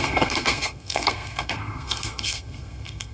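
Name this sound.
adhesive foam dots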